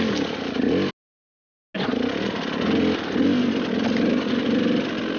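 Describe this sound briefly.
Light rattling and scraping of a dirt bike being handled.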